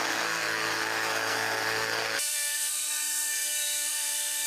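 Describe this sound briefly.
Jigsaw running steadily.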